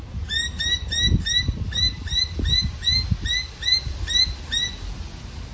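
A bird calling a rapid series of about fifteen short, identical chirps, about three a second, which stop about a second before the end.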